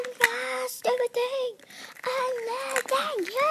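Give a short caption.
A child's voice making wordless vocal noises.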